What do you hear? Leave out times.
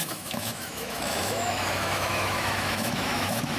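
Dodge Ram pickup's diesel engine pulling a weight sled at full throttle, its pitch held high and wavering quickly up and down.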